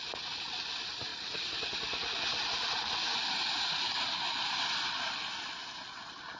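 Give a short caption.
Distant Maruti Suzuki Swift hatchback driving slowly over a dirt ground.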